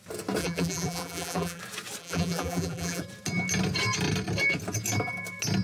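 Metal clinking, knocking and scraping as the terminal ends of a fan-oven heating element are worked back and forth through the holes in the oven's steel back panel.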